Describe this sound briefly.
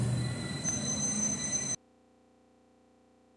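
A door being pushed and forced.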